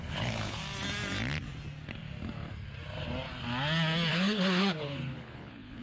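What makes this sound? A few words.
engine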